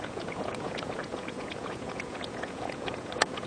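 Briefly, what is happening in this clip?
Kangaroo lapping water from a puddle: faint, irregular small wet clicks.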